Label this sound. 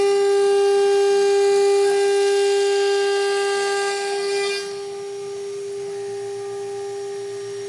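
CNC router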